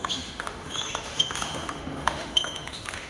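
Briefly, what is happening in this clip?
Table tennis rally.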